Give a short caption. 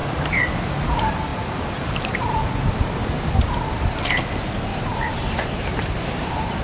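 Wild birds calling repeatedly.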